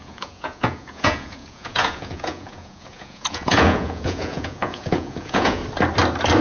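Plastic clicks and knocks from handling a GE top-loader washer's control console. From about three and a half seconds in comes a longer stretch of rubbing and knocking as the console panel is slid and lowered back into place.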